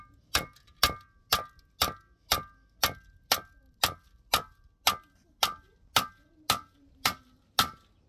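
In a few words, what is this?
hammer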